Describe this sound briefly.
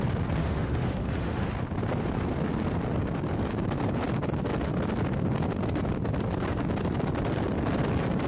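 Steady wind buffeting the microphone over a motorboat running on open water.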